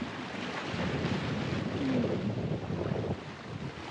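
Wind buffeting the microphone over sea waves washing against a rocky shore: a loud, steady rushing noise.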